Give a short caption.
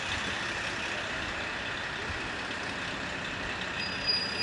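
DE10 diesel-hydraulic locomotive running past close by.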